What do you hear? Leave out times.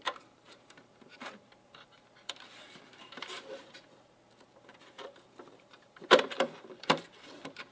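Plastic scraping, rubbing and clicking as the Verizon CR200A gateway's internal frame is slid back into its outer cover, with the light guides catching along the way.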